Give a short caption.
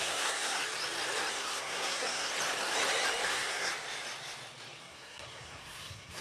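Electric RC buggies racing on a dirt track: high-pitched motor and drivetrain whine with tyres on dirt.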